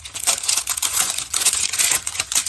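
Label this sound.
packaging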